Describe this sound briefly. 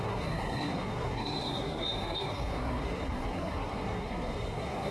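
Steady engine and road noise from a motorcycle riding through town traffic.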